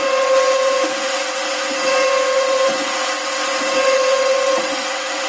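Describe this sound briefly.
CNC mill's end mill hogging metal off the bottom of a part under flood coolant.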